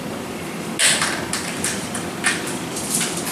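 Dry-erase marker drawing small circles on a whiteboard: a sharp stroke about half a second in, then a string of short scratchy marker strokes.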